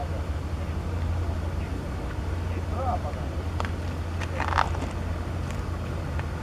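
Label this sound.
engine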